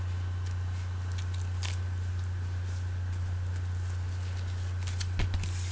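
Short rustles and scrapes of vinyl record album jackets being handled, a couple about one and a half seconds in and a cluster near the end, over a steady low hum.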